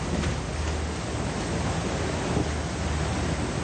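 Water rushing and splashing across a fishing boat's deck, over the steady low drone of the boat's engine.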